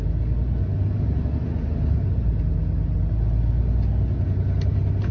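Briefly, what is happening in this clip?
Scania K280CB Fencer bus's six-cylinder diesel (a Scania DC07, essentially the Cummins 6.7-litre with a Scania turbocharger), heard from inside the passenger saloon, pulling away and accelerating.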